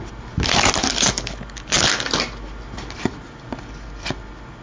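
Foil hockey card pack wrapper crinkling as the stack of cards is pulled out and handled, in two short rustling bursts about a second in and about two seconds in, followed by a few light ticks of cards being handled.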